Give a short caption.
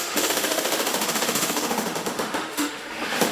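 Makita HM1812 electric demolition hammer chiselling into hard rock.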